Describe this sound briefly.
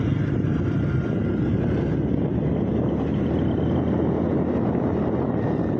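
Motorcycle riding along a road: its engine running under a steady rush of wind noise on the microphone.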